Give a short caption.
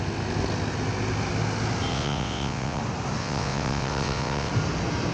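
Heavy trucks passing on a highway.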